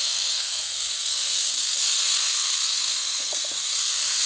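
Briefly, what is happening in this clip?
Masala-coated pumpkin greens with potato and jackfruit seeds sizzling in hot oil in an iron wok: a steady hiss as the moist vegetables hit the oil and throw off steam.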